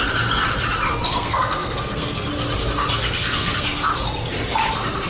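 Manual toothbrush scrubbing back and forth over teeth, brushing with charcoal tooth powder; a soft, steady scrubbing.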